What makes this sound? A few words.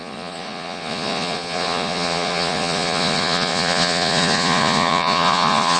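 light aircraft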